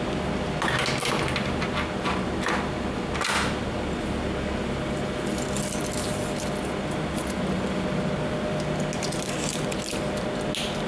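Stainless-steel watch bracelet with wooden link inlays clinking and clicking as it is handled and put on a wrist: scattered sharp metallic clicks, the loudest about three and a half seconds in, with a few more near the end, over a steady hum.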